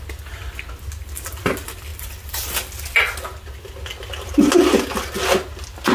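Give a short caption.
Metal Funko Soda collectible cans being handled and opened by hand: irregular metallic clicks, clinks and rattles, a few louder knocks among them.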